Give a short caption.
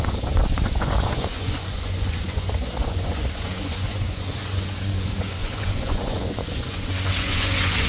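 Wind buffeting the microphone: a steady low rumble under a wash of noise.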